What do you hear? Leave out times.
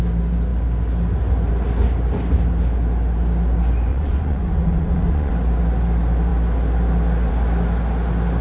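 Inside a TTC Toronto Rocket subway car running on the line: a loud, steady rumble of wheels and traction motors, with a low hum that comes and goes and a few faint clicks.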